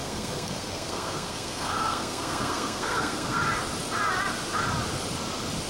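Crows cawing: a run of about six short, harsh caws starting a little over one and a half seconds in and stopping about five seconds in.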